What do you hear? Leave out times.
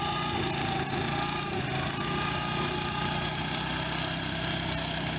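Several small lawn-tractor engines running at once, steadily at high revs, as riding mowers churn through deep mud.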